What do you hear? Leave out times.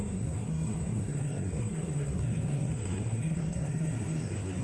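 Steady low drone of a SuperCat high-speed catamaran ferry's engines, heard from inside the passenger cabin while underway, with a thin high whine over it.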